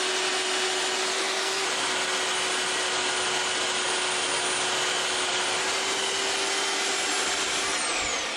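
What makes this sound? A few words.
belt sander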